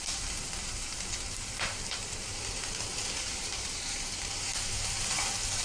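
Chopped onions sizzling quietly in a little oil in a nonstick frying pan while being stirred with a silicone spatula, a few light clicks as the spatula knocks the pan. The onions are being softened, not browned.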